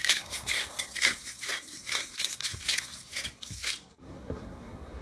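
Spice shaker shaken over a rack of pork ribs: quick, even rattles of dry seasoning, about four or five a second, stopping about four seconds in.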